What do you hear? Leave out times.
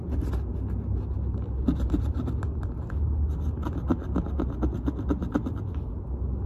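Cotton swab scrubbing tarnish off a handbag's metal hardware.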